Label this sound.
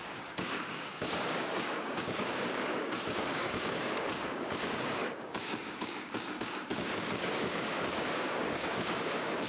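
fireworks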